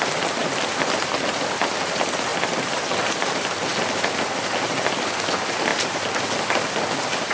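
Steady, faint hiss like falling rain, with scattered light ticks.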